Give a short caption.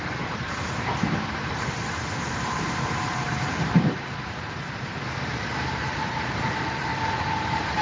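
Passenger train running, its steady rumble heard from inside the carriage, with a few dull thuds from the wheels and track at irregular intervals.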